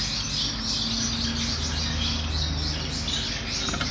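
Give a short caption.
Zebra finch singing: a continuous fast run of high chirps and notes.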